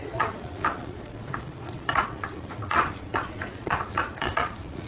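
Metal spoon clinking and scraping against a glass bowl while stirring spices into a thick paste, in irregular clinks about two a second, the loudest about three seconds in.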